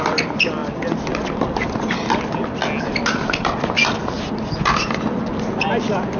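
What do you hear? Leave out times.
Pickleball paddles hitting a plastic pickleball in a rally.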